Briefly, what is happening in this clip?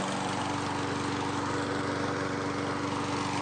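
Cold start of a 2011 Ariens XT-7 self-propelled walk-behind lawn mower, a pull-start engine with no primer: after a sharp click.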